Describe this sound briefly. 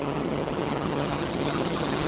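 Ocean surf washing and rushing around the legs in the shallows, with wind buffeting the microphone.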